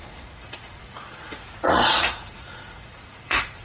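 A single sharp plastic click, about three and a half seconds in, as the pull-ring seal is torn off the spout of a heavy whipping cream carton.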